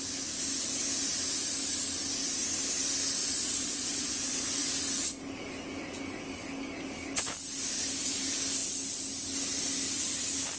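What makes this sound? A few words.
spray gun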